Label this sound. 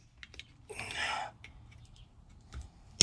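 hammer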